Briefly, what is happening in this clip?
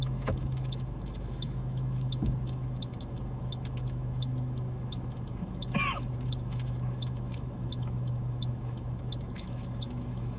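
Car engine heard from inside the cabin, running steadily at low speed while the automatic car slowly reverses into a parallel park, with four sharp clicks.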